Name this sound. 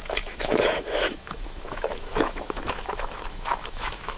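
eating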